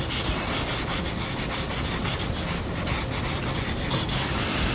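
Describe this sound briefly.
Pencil scratching over sketchbook paper in rapid, continuous scribbling strokes, faint.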